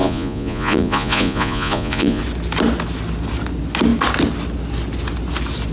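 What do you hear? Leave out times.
Tarot cards being taken off a deck one at a time and dropped onto a pile on a table: a run of irregular soft card snaps and slaps.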